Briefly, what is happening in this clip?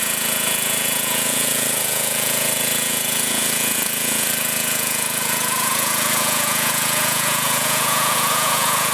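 Riding lawn mower's small engine running steadily under load as it pushes through mud and water.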